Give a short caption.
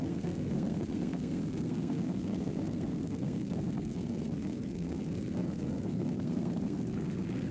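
Zenit rocket's engines during ascent: a loud, steady, low rumble.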